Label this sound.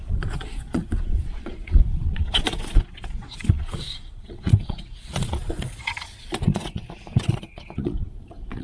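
boat handling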